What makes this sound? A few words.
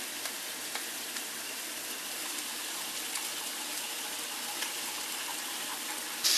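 frying food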